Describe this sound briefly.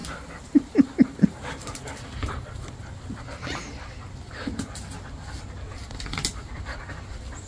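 Two dogs panting during a tug-of-war over a braided rope toy.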